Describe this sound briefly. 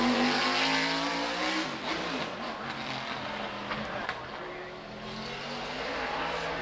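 A 1995 Ford Mustang GTS-1 Trans-Am race car's 750 hp Ford V8 revving hard, its note climbing and dropping again and again as it accelerates, shifts and drives past.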